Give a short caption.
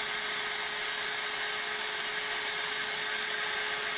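Small vacuum cleaner running steadily, drawing through a hose into a vacuum-forming mold press: an even whirring hiss with a steady high whine. Its suction is too weak to pull the heated plastic down into the mold, as the owner judges.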